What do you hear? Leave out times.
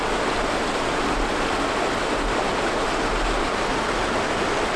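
Steady rushing of a small river's flowing water, even and unbroken.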